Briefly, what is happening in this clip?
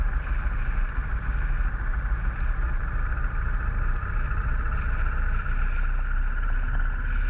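Motorcycle riding at steady speed on a wet road, heard from a bike-mounted camera: continuous wind rush and rumble over the camera with engine and tyre noise, and a steady whine that drifts slowly in pitch.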